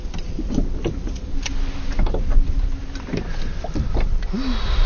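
Wind buffeting the microphone on a small fishing boat, a heavy low rumble, with scattered light knocks and clicks.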